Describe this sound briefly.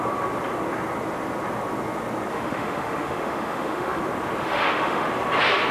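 Electric trolley coach pulling away along a city street: a steady traffic rumble with a faint thin hum.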